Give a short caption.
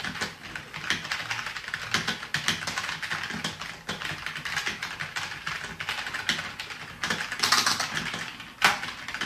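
Fast, continuous typing on an ABKO Hackers K250K membrane keyboard: a dense run of key clicks.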